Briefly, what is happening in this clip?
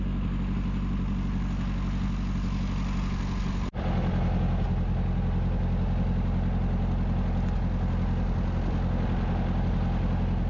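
Ford 8N tractor's four-cylinder flathead engine running steadily at close range.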